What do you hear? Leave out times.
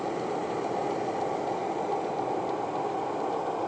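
Elmo GS1200 Super 8 film projector running.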